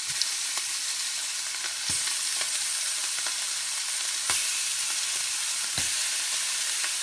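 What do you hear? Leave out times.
Bacon-wrapped venison steaks sizzling and frying in a hot skillet over medium-high heat. The steady sizzle is broken by a dozen or so light knocks as more steaks are set down in the pan one after another.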